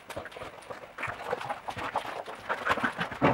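A border collie's paws and claws hitting the floor in quick, irregular taps and scrabbles as it runs and turns chasing a flirt-pole toy.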